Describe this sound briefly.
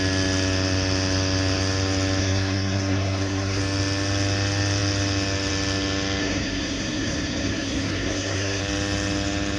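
Small engine of a Victa motorized backpack sprayer running steadily at a constant speed while herbicide is sprayed, with a hiss above the engine note. It grows slowly fainter as the sprayer moves away.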